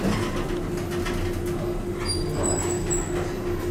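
Steady low hum with a constant mid-pitched drone from the ship's machinery and ventilation, heard at an open elevator door. A few faint, short, high-pitched beeps come between two and three seconds in.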